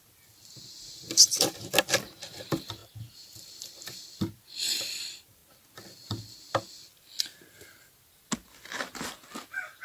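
Knife scraping scales off a small fish on a wooden board: short rasping strokes mixed with irregular sharp taps of the blade and fish against the wood.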